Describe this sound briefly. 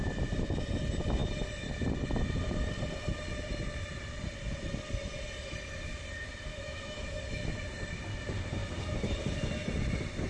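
A ČD Cargo freight train rolling past at close range, its wheels rumbling and clattering over the track, with a steady high squeal from the wheels throughout.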